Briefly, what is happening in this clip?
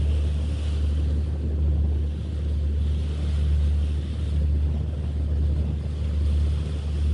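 A small boat's engine running with a steady low drone, with wind buffeting the microphone and sea water rushing past.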